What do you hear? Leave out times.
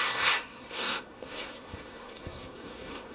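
Light knocks and taps of kitchen tools on a floured silicone pastry mat.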